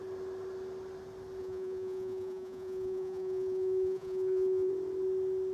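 Frosted quartz crystal singing bowl sung by rubbing a wand around its rim: one steady, pure ringing tone that swells louder through the middle, with a couple of brief dips as the wand moves.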